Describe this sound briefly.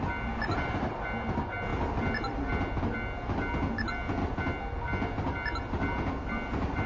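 Electric commuter train passing over a level crossing: a steady rumble with a regular clickety-clack of wheels over the rail joints.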